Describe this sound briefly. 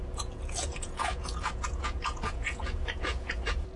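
Close-miked chewing of sauced smoked barbecue chicken: a run of wet mouth clicks and smacks.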